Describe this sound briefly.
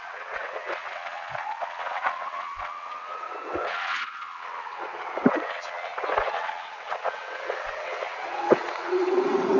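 Busy city street with passers-by talking and road traffic.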